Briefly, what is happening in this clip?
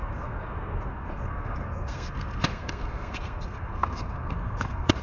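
Tennis balls struck by rackets and bouncing during a rally.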